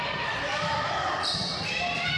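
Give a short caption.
Players' and spectators' voices and shouts echoing in a school gymnasium, with the thuds of a volleyball bouncing on the hardwood floor and being struck.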